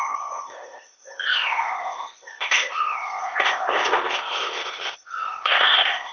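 A cat meowing several times, each call falling in pitch, followed by a stretch of noise.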